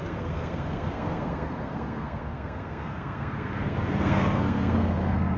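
Jet engines of a large four-engine jet transport running as it rolls along the runway, a steady rumble that swells louder with a deep hum about four seconds in.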